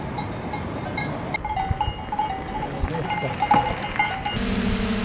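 Cowbells on grazing cattle clanking irregularly. About four and a half seconds in they cut off and a steady droning hum takes over.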